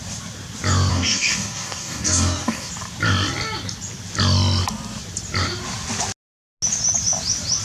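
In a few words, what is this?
animal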